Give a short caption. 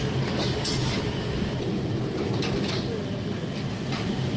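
Steady rushing noise of high-pressure wok burners and kitchen extraction running in a commercial Chinese kitchen, with scattered metal clanks of a ladle against a wok as greens are stir-fried.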